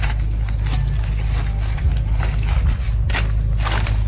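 Scattered clicks and knocks, the sharpest about four seconds in, over a steady low rumble.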